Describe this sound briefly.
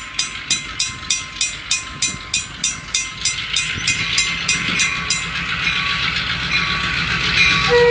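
Diesel switcher locomotive dressed as Mavis approaching slowly, its engine growing louder.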